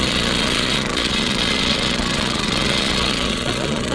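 Small engine running steadily and loud, a low pulsing rumble under a harsh hiss.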